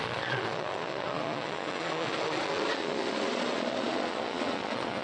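Two big-block V8 muscle cars, a 1967 Chevrolet Impala SS 427 and a 1968 Plymouth GTX 440, running at full throttle side by side down a drag strip. The engine noise is loud and continuous throughout.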